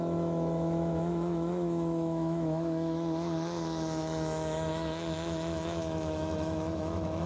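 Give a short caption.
Racing Thai long-tail boat engine running flat out, a loud, steady engine note as the boat speeds across the water and passes close by.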